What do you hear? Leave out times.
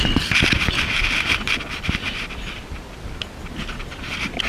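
A competitor panting hard from exertion, while rifle, sling and gear scrape and knock against asphalt roof shingles and a ladder.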